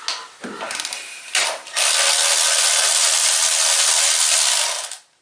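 A few light clicks and knocks of metal parts being handled in the engine bay, then an aerosol can spraying into the engine bay: a steady hiss for about three seconds that stops abruptly.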